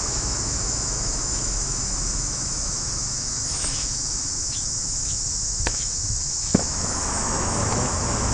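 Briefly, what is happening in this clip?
Steady high-pitched drone of insects, unbroken throughout, over a low rumble, with scattered sharp knocks and taps.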